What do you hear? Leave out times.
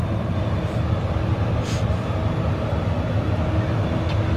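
Claas Jaguar 970 forage harvester chopping maize: its MAN V8 engine and chopper running steadily under load, a constant drone with held humming tones. It grows slowly louder as the machine comes closer.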